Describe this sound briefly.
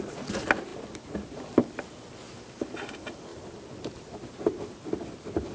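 New rubber power steering return hose being twisted and pushed onto a steel tube by a gloved hand.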